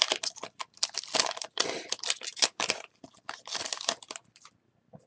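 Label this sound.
card pack wrapper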